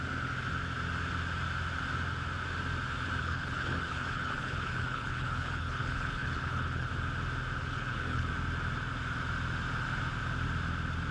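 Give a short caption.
Piper PA-25 Pawnee's piston engine and propeller running steadily in the climb-out after takeoff, heard from inside the cockpit: a loud, even low drone under a steady hiss.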